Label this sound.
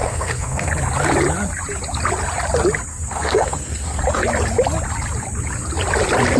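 wading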